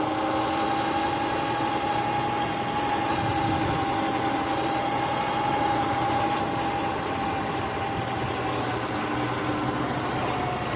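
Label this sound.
electric motorbike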